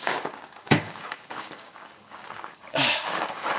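Handling noises as small parts are picked up and fiddled with: rustling, one sharp knock about a second in, and a brief crackling rustle near the end.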